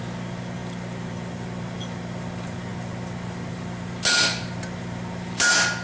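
Two hammer blows on a rectangular hot punch driving a nail hole into a red-hot 3/8-inch rod horseshoe on an anvil, about a second and a half apart. Each blow is a sharp metallic strike with a short ring.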